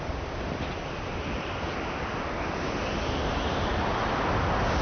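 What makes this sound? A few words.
wind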